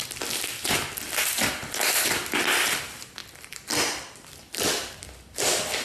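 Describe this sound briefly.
Hands squeezing, folding and stretching thick slime mixed with small beads: repeated bursts of crackling and squishing, one per squeeze, with a couple of short pauses.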